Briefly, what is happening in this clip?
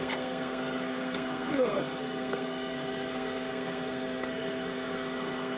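Honeybees buzzing around an opened colony: a steady, even, low hum.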